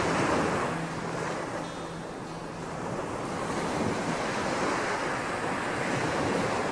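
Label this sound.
wind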